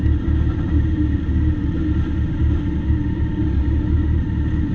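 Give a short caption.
Motorcycle engines idling together, a steady low rumble.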